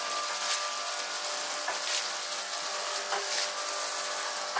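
Rug-cleaning machine running with a steady motor hum while soapy water is swept and sloshed over a hand-woven rug, with brief swishes now and then.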